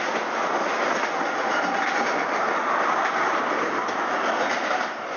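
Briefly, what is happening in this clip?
Train passing close by at low speed.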